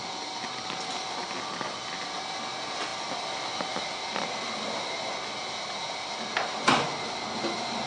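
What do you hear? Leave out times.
Cab interior of a standing Toyama Chihō Railway electric train: a steady hum of onboard equipment with a few fixed tones.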